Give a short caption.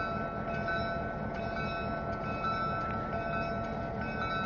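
GP-9 diesel locomotive with its 16-cylinder EMD 567 engine idling as it sits on a turning turntable.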